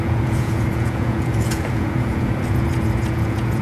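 Stepper motor of an I-Extruder handheld solder paste dispenser clicking as it drives paste out, in faint rapid clicks about four or five a second from a little past halfway, over a steady low hum.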